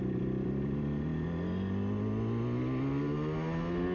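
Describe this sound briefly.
Yamaha RD350's air-cooled two-stroke parallel twin, running through DG expansion chambers, accelerating through the gears.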